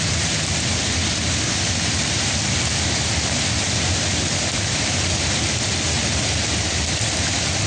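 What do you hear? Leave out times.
Steady rain falling, a constant even hiss with a low rumble underneath.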